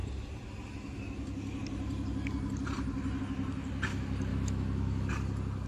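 A car passing on the road: its engine and tyre rumble swell to a peak about three and a half to five and a half seconds in and fade near the end. A few sharp hoof strikes on the dirt come from the loping horse.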